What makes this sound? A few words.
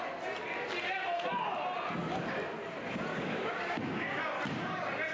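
wrestling ring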